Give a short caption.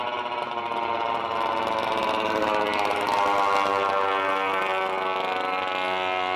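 Boeing 767-300ER's twin jet engines whining at taxi power as the freighter rolls past.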